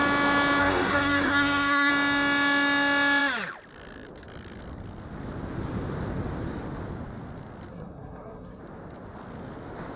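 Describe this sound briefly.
Wind rushing over the onboard keychain camera's microphone as the Wing Wing Z-84 flying wing flies, with no motor tone for the first stretch.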